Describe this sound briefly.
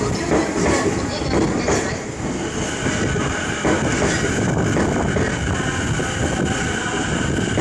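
JR East E233-8000 series electric train running past and slowing as it arrives at a platform.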